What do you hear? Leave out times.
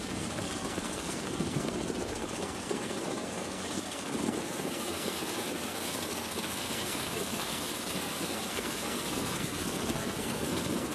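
Motorboat engine running steadily, heard from on board, mixed with a rush of wind and water.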